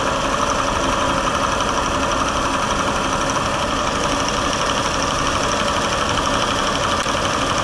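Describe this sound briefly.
Film projector running: a steady, fast mechanical clatter from the film transport.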